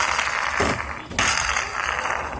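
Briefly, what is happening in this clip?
Fingers tapping and rubbing on a plastic lotion bottle close to the microphone: irregular sharp taps, a few much louder than the rest, with short stretches of scratchy rubbing noise between them.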